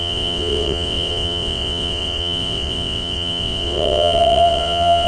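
Night ambience: a steady cricket trill over a low rumble. A short animal call comes in under a second in, and about four seconds in a long drawn-out animal call holds and then slides down in pitch.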